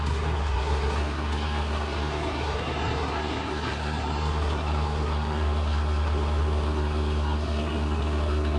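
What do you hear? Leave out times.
Pickup truck engine idling steadily, with a low, even drone.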